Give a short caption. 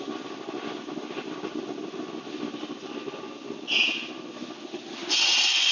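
Tube-processing machine.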